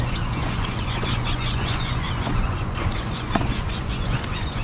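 Mixed chorus of wild birds calling and singing, with a quick run of high chirps in the first half and a few lower whistled notes near the end, over a steady low hum.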